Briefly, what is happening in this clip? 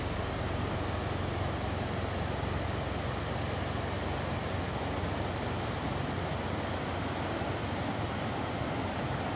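The East Fork of the San Gabriel River running high, its whitewater rushing steadily over rocks.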